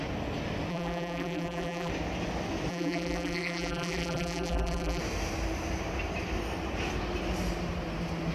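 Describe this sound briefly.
Electric train running on the line through the station: a steady rumble with a few faint rail clicks.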